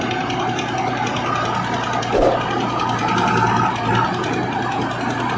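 Steady running noise from the diesel engines of a tractor and a backhoe loader standing at idle, with one sharp thump about two seconds in.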